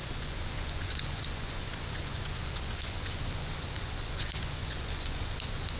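Groundhog chewing food held in its paws: small irregular crunches and clicks over a steady low hum.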